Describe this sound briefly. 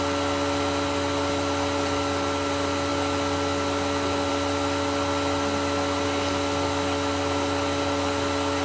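Steady electrical hum with a faint hiss: the recording's background tone, with no other sound.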